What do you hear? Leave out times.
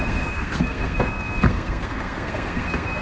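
Wind buffeting the microphone and water slapping against the hull of a small boat on a choppy bay, with scattered light clicks.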